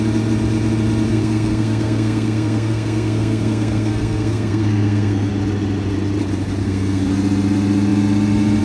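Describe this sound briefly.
Honda CBR650F's inline-four engine under way.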